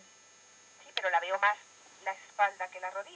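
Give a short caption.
Becker Mexico valve car radio receiving a broadcast station: short, fragmentary stretches of speech come through its loudspeaker.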